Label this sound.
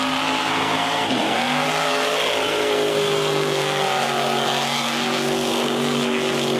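truck engine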